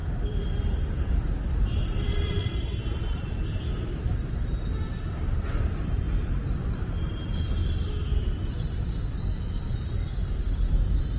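Steady low rumble of moving vehicles, with faint high tones coming and going above it.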